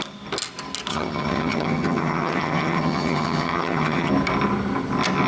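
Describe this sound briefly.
Valve linkage and hit-and-miss latch-out of a 1902 Globe Iron Works 8 HP engine clattering steadily with repeated sharp clicks as the engine turns over.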